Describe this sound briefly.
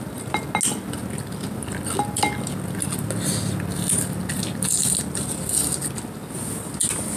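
Sour tamarind pods being handled and the fruit chewed.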